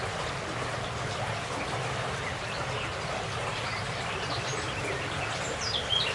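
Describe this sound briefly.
Small stream rushing steadily over a shallow bed.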